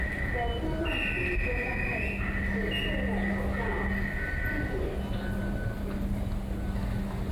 Taipei, Taiwan - At MRT stations
31 October 2012, ~21:00